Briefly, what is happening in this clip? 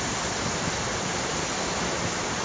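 Steady, even outdoor hiss of rainforest ambience with no distinct events.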